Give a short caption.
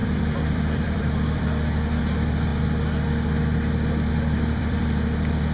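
A steady, unbroken low drone of an engine idling.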